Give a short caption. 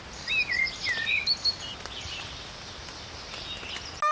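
A string of different animal calls in short separate takes, one kind after another, bird calls among them.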